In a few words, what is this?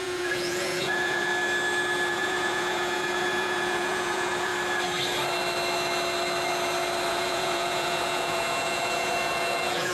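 CNC router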